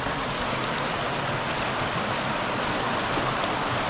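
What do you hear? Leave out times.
Shallow rocky brook rushing over stones, a steady water noise that grows gradually louder as the fast riffle under the bridge comes closer.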